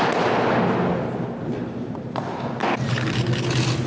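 Sharp pops of baseballs striking leather or wood, echoing in a large indoor practice hall: two close together at the start, the first ringing on for about a second, and a third about three seconds in.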